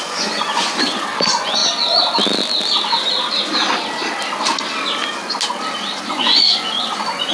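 Small birds chirping and twittering, with a quick run of rapidly repeated high notes from about one and a half to three and a half seconds in. A couple of faint sharp clicks.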